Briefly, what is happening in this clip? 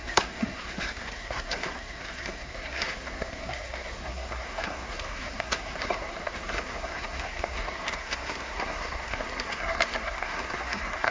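Model railway container wagons rolling along the track, their small wheels ticking and clicking over the rail joints, over a faint steady whine.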